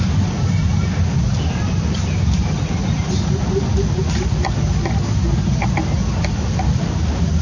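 Outdoor forest ambience: a steady high-pitched whine over a low rumble, with scattered faint clicks. A brief run of quick low clucking pulses comes about three and a half seconds in.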